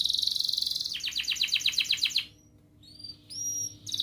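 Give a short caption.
Domestic canary singing in four long phrases. Each phrase mixes sweet chirps with a fast rattling roll of rapidly repeated notes, and short rising 'cuit' chirps come between phrases.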